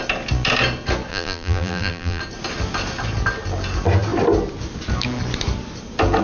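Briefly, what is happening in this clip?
Socket ratchet wrench ratcheting in quick, regular strokes as screws are driven to secure a chop saw base to its cutter head.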